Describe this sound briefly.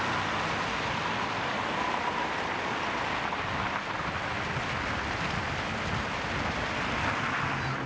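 City traffic: cars driving past on a wet, slushy street, a steady hiss of tyres and engines.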